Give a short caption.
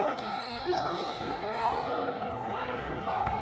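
Game sound in an echoing gymnasium: indistinct voices of players and spectators, with a basketball bouncing on the court.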